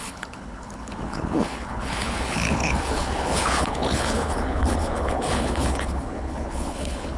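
Two puppies gnawing a rawhide chew: scattered clicks of teeth on hide and wet chewing, with a brief high squeak about two and a half seconds in.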